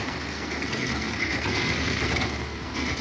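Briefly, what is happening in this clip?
Excavator-mounted hydraulic drum cutter grinding into a concrete wall: a continuous loud grinding over the Liebherr excavator's running engine.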